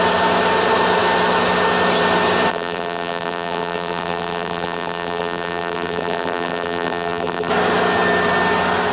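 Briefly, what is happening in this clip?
Kubota ER470 four-row combine harvester running steadily while harvesting rice, heard from inside the operator's cab: a constant engine-and-machinery drone with a steady high whine over it.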